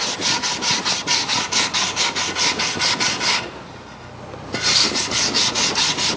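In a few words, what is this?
sandpaper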